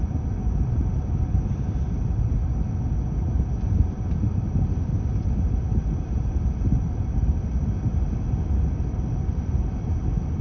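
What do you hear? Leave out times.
Steady low rumble inside a car standing at a red light: the idling engine and cabin noise, even throughout, with a faint steady high-pitched whine above it.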